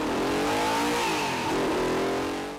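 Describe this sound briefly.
A car driving hard at speed.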